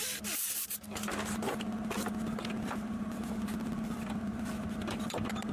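A brief burst of grinding on the exhaust hanger at the very start, then a MIG welder crackling and sputtering with irregular pops as a replacement exhaust hanger bracket is welded on, over a steady low hum.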